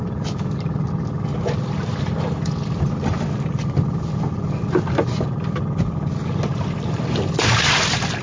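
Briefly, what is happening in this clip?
Small boat engine idling steadily.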